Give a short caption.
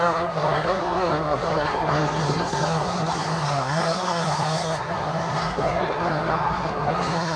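Several 125 cc two-stroke motocross bikes racing, their engines revving up and down as the riders work the throttle, with the pitch rising and falling.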